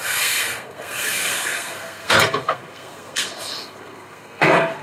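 A man breathing hard in long, hissing breaths, then two loud clanks of gym machine parts about two and a half seconds apart, with a few lighter knocks between them.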